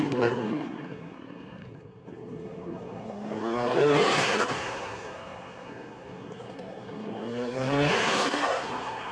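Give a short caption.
Motocross dirt bike engines revving over and over, the pitch climbing and dropping with each throttle blip.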